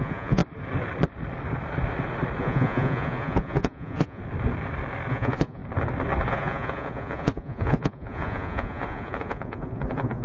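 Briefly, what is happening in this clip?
Fireworks display.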